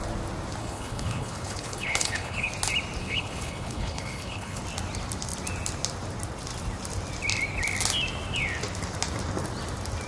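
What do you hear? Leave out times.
Birds calling in short runs of a few quick chirps, repeated a handful of times, over the crackle and snap of a wood fire burning in a clay stove.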